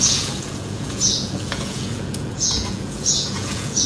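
A slotted wooden spatula stirring chicken pieces and chopped tomatoes in a metal karahi: a short scraping swish against the pan with each stroke, five strokes at an even pace.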